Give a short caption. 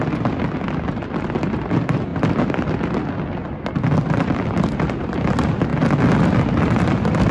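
Aerial fireworks display going off in a dense, continuous barrage of overlapping bangs and crackling.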